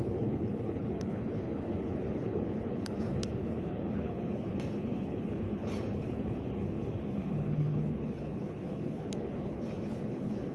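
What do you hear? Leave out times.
Inside the carriage of a Taiwan Railways EMU800 electric commuter train: steady running noise of the wheels and motors on the track as the train pulls alongside a station platform.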